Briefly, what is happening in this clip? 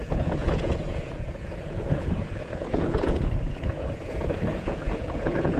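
Mountain bike ridden over rocky singletrack: tyres rolling over dirt and rock, with the bike rattling and clicking.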